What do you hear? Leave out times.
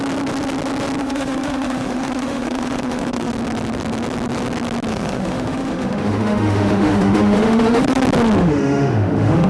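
Small FPV quadcopter's electric motors and propellers whining steadily, heard from the camera mounted on the drone.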